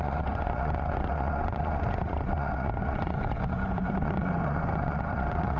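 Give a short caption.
Motorcycle engine running steadily at an even speed, with no revving up or down.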